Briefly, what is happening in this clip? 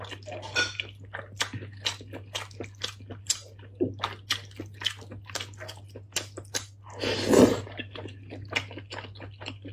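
Close-miked chewing and biting: a dense run of short wet smacks and crunchy bites as food is eaten from chopsticks, over a steady low hum.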